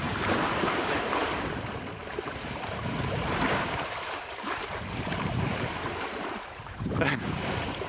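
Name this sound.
water splashing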